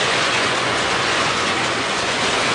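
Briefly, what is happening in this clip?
Frateschi HO-scale model freight trains rolling along the track: a steady hiss and rattle of small metal wheels on the rails, with a faint low hum that comes and goes.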